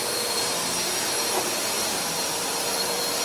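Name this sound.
vacuum cleaner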